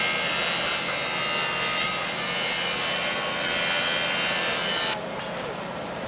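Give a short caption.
Bench grinding wheel grinding the edge of a forged steel rotary slotter knife: a steady hissing grind with a thin high whine.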